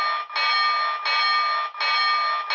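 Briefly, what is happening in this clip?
Bell feature of a Williams by Bachmann O-scale Burlington diesel model locomotive.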